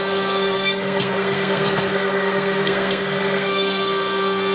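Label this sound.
spindle shaper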